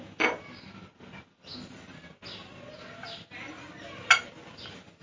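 A hand rubbing a dry flour and milk-powder mix in a ceramic bowl, working the ghee in, with a soft rustling. Two sharp clinks against the bowl, about half a second in and about four seconds in, the second the louder.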